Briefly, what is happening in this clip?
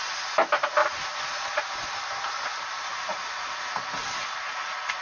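Steel taping knife scraping and smoothing thinset mortar over Kerdi waterproofing membrane: a steady scratchy hiss with a few sharp clicks of the tool.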